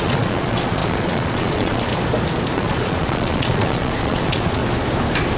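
Steady rain falling, with scattered sharp ticks of drops striking.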